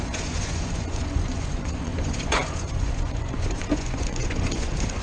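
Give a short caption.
Mountain bike rolling fast over a dirt singletrack: wind buffeting the chest-mounted action camera's microphone and tyres running over the dirt, with scattered sharp clicks and rattles from the bike over bumps.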